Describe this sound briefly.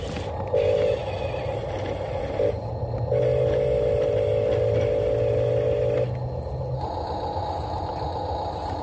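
Small electric motors of RC construction models. First a Huina RC dump truck.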